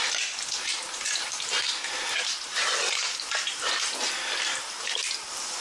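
Spoon stirring a thick bean stew in a large stainless steel stockpot: wet sloshing, squelching strokes about twice a second, with an occasional sharp knock of the spoon against the pot.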